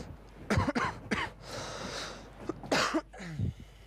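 A crying woman's short, breathy coughing sobs: three sharp bursts, each dropping in pitch, with a long hissing sniff or breath between them.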